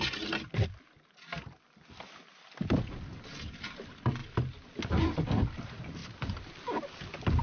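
Water splashing and slapping around a canoe on choppy lake water, in irregular bursts that come thicker from about two and a half seconds in after a quieter stretch.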